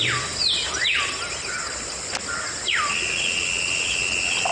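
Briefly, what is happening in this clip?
Birds calling: a series of quick whistled notes sweeping sharply down and up in pitch.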